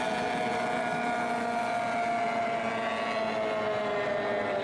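AX hydroplane racing outboard engines at full throttle, a high steady whine whose pitch falls slowly as the boats pass.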